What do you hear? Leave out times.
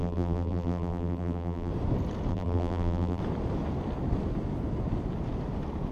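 Wind buffeting the microphone of a bike-mounted camera riding at speed down a rough dirt road: a steady, dense low rumble.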